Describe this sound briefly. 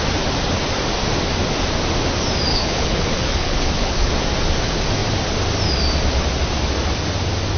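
Wind blowing through tall meadow grass and tree leaves: a steady rushing hiss with a gusty low rumble of wind on the microphone.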